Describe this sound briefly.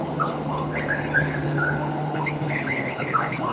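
Rainbow lorikeets calling at a feeder: quick little chirps repeat through most of it.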